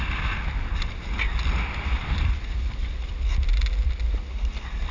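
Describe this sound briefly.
Wind buffeting the microphone at a sailboat's masthead: an uneven low rumble that swells and eases, with a few light clicks scattered through it.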